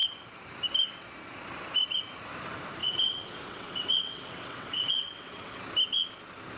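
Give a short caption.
Bus reversing alarm chirping.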